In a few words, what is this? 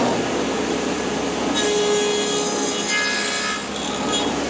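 table saw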